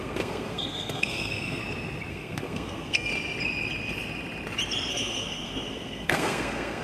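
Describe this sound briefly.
Badminton rally: rackets strike the shuttlecock again and again in quick exchanges, while court shoes squeak on the court floor.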